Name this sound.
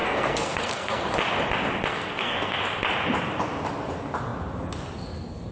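table tennis ball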